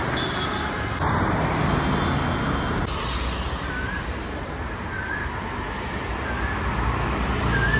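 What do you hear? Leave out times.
Road traffic with car engines passing close by, a loud steady street din. The sound changes abruptly several times where short clips are cut together.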